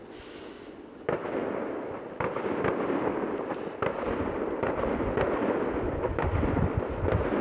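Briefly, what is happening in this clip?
Aerial fireworks shells bursting in a rapid, continuous series of bangs and sharp pops, each echoing.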